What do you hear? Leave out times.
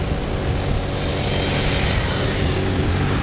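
Wind buffeting the microphone of a camera riding on a bicycle, with motor traffic passing close by. In the first part an engine hums steadily as a vehicle goes by with a whoosh.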